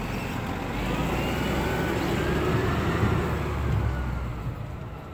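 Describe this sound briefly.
Side-loader rubbish truck's engine pulling away.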